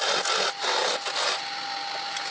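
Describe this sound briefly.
Hand-held turning tool cutting a spinning wooden blank on a lathe: a continuous rough scraping with many small ticks. It stops briefly several times as the tool is lifted away, and the lathe's steady whine shows through in those pauses.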